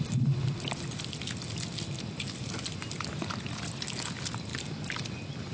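Hands squelching and sloshing thick mud and water in a plastic tub, pressing a rifle down into it: a steady run of small wet splats and clicks. A brief low grunt-like sound about half a second in.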